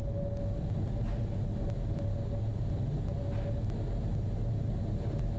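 Zurich VBZ tram running along street track, heard from inside the car: a steady low rumble from the running gear with a faint steady tone above it and a few light ticks.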